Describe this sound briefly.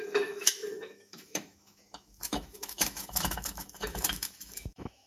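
Cast iron wheel hubs with aluminium adapter plates being handled on a wooden workbench: a plastic spring clamp is taken off and set down, and the heavy hubs are shifted. Irregular knocks, clinks and scrapes come in two busy spells.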